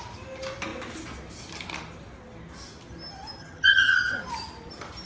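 Puppies whining and whimpering in high thin tones while waiting for treats, with one loud, short yelp about three and a half seconds in.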